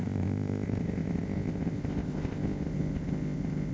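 Cruiser motorcycle's engine running at a steady cruising speed, heard from the rider's seat, with a slight change in its note about halfway through.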